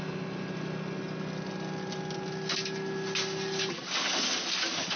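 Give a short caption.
Class 171 Turbostar diesel unit running away from the crossing, its engine note fading.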